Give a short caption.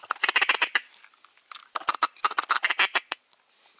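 Duck quacking: two runs of rapid chattering quacks.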